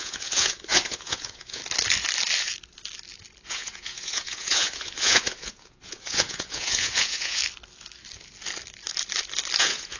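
Foil wrappers of Panini Prizm basketball card packs being torn open and crinkled by hand, in several crackling bouts with short pauses between them.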